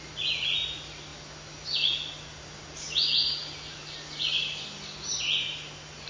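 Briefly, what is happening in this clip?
Birds chirping faintly.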